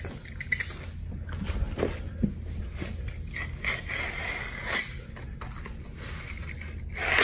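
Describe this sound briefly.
A roll of ice and water shield membrane being unrolled and cut with a utility knife: scattered scrapes, rustles and light knocks.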